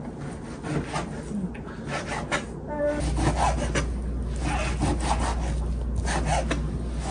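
Kitchen knife sawing back and forth through half-thawed beef on a cutting board, in many short strokes, the blade scraping and ticking against the board. The knife is dull, so each thin slice takes several sawing strokes.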